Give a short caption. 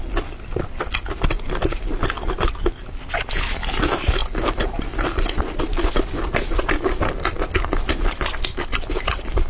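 Close-miked mouth sounds of someone biting and chewing a soft baked bun.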